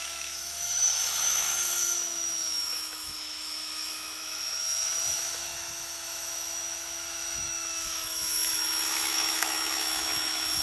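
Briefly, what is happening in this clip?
Align T-Rex 500 electric RC helicopter in flight: the brushless motor and gearing give a high whine over the rotor's hum, its pitch wavering slightly and its loudness swelling and fading as the helicopter moves nearer and farther.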